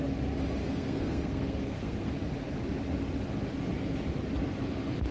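Steady hangar room tone: an even noise with a constant low hum, and one sharp knock about five seconds in.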